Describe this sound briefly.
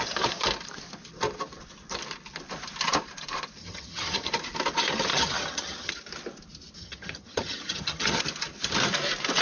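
Thin metal panels of a folding camp wood stove being handled and fitted together, with irregular clinks, taps and knocks of metal on metal.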